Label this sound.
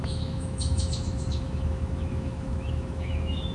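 chipmunk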